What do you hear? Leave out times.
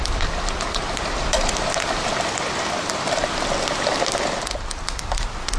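Wood campfire crackling and popping throughout.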